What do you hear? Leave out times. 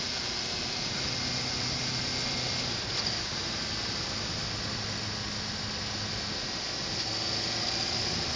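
Suzuki GSR750 motorcycle's inline-four engine running at steady part throttle under the rush of wind.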